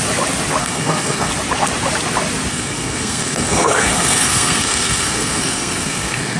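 A metal ladle stirring a steaming sauce in a metal pan, with small scattered clicks and a steady hiss. About halfway through, the ladle knocks once sharply against the pan, followed by a brief swish as it is lifted out.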